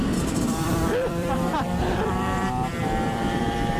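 TM SMR 125's two-stroke engine with an HGS aftermarket exhaust, running at a mostly steady engine pitch while riding along, mixed with wind noise on the microphone.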